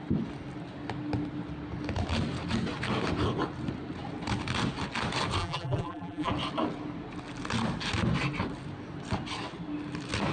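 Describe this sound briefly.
Kitchen knife slicing through a head of napa cabbage on a wooden cutting board: irregular runs of sharp crunching cuts, each ending in a knock on the board.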